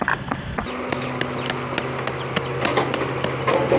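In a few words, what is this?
dough patting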